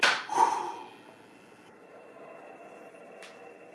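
A man says a single loud, short word of encouragement early on, with a sharp onset. After it comes quiet room tone with one faint click.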